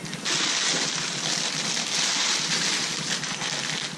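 Thin plastic bag crinkling and rustling as a part is pulled out of it, in uneven bursts, the loudest about half a second in and just after two seconds.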